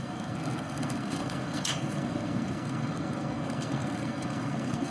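MAK pellet grill running with its lid open: a steady low rumble of its fan and fire, with one sharp click about two seconds in.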